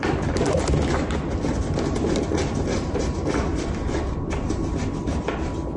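Paper rustling and rubbing as a paper spine label is worked into a folder's spine sleeve, with a cluster of light taps and crinkles in the first second or so that thins to faint rustling.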